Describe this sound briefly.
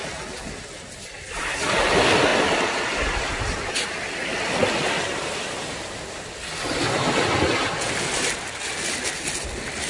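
Sea waves washing onto a beach.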